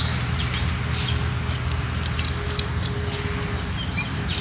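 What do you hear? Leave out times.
A large knife cutting through a cauliflower's stalk and leaves.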